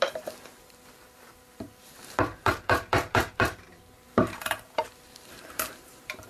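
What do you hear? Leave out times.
Chisel driven with sharp blows to chop out the old glued tenon remnant from a chair-seat mortise.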